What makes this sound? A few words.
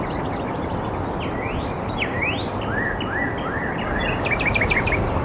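bird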